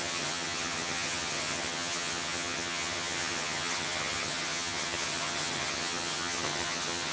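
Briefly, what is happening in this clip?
Poultry processing line machinery: a steady, loud rushing din from the overhead shackle conveyor and processing machines.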